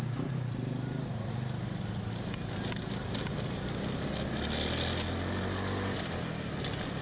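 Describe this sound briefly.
Honda Scoopy 110cc scooter's single-cylinder four-stroke engine running while ridden in traffic, its pitch rising and falling with the throttle, over steady road noise.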